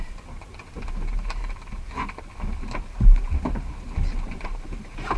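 Knocks and taps on a small boat over a steady low rumble, the loudest a heavy thump about three seconds in.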